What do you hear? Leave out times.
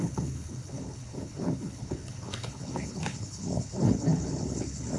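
A soft vinyl play ball being slowly squashed and deflated under a bare foot on a wooden floor: irregular soft creaks and rubbing of the flexing vinyl, with a few sharp clicks, over a steady high hiss.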